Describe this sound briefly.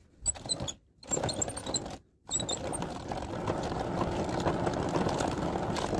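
Meat grinder running, its auger grinding chicken feet and pushing the mince out through the cutting plate: a steady mechanical churning.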